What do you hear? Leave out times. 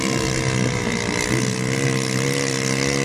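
Small ATV engine running at a steady speed.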